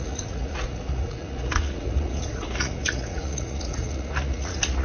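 Popping candy crackling in the mouth: faint, irregular little pops scattered throughout.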